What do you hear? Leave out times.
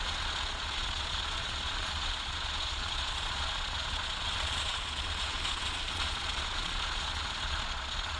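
Motorcycle riding at road speed: wind rushing over the microphone, heaviest as a low rumble, over the engine running steadily.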